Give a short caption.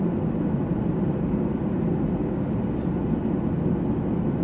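Steady rumble of a jet airliner heard from inside the passenger cabin, even and unchanging.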